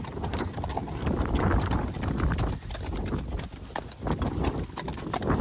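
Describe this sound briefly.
Horse's hooves striking a dirt track in quick, uneven succession as the horse is ridden along, over a low rumble of wind on the microphone.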